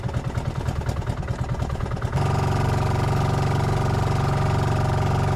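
Engine running: a fast, uneven pulsing for about three seconds, then abruptly a louder, steady, even drone.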